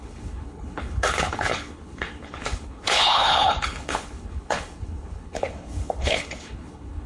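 Hard plastic clicks and clacks from a Bandai DX Shotriser toy gun as it is handled and its parts are moved. A little over two and a half seconds in comes a louder rough noise lasting under a second.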